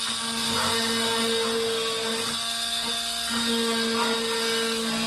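Corded handheld power cutting tool running at a steady high whine as it cuts into the rusted wall of a bus. Its note changes briefly about two and a half seconds in, then settles again.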